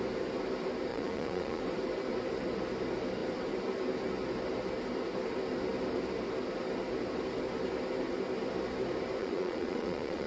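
Ventilation fan running steadily: an even rush of air with a constant hum.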